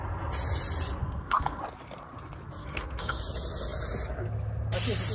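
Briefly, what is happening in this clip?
Aerosol spray-paint can spraying in short hissing bursts, four of them.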